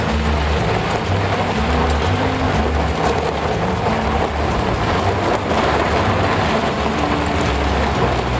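Steady loud rush of wind and road noise while moving along a busy road, with vehicles passing close by.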